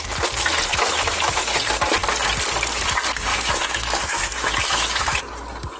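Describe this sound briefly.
Chicken feet deep-frying in a deep fryer's basket of hot oil.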